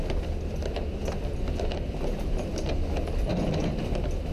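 Footsteps of people walking, about two a second, over a low steady rumble.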